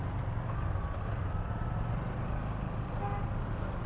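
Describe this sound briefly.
Motorcycle riding through dense town traffic: a steady low engine and road rumble with other vehicles around.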